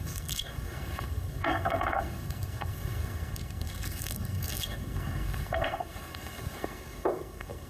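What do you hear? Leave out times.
Brass rifle cases and a case-neck brush handled on a lubricating pad during case lubrication.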